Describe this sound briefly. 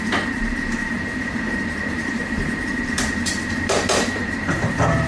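Thermomix TM6 running steadily while it cooks, a low motor hum with a thin, steady high whine. Over it come a few knocks of metal bowls and utensils.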